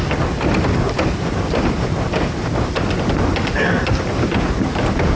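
Irregular light clicks and taps, a few a second, over a low room background.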